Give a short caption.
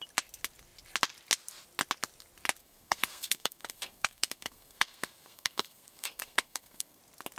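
Burning log fire crackling, with many sharp pops and snaps close together.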